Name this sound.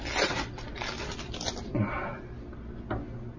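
plastic wrapper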